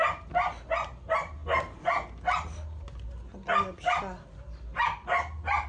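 A dog barking repeatedly: a quick run of about nine barks, then two pairs of barks.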